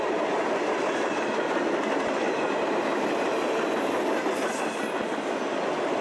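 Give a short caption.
Loud, steady rolling noise of freight cars (tank cars and covered hoppers) passing close by: steel wheels running on the rails, with the rattle of the cars.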